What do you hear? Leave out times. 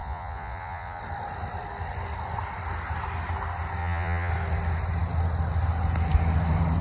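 Crickets trilling in a steady, high, unbroken chirr across an open field. A low engine-like rumble grows steadily louder beneath them.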